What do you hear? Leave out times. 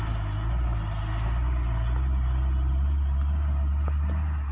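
Hino dump truck driving slowly over a rough, rocky dirt haul road: a deep steady diesel engine drone with a noisy rumble of tyres on gravel.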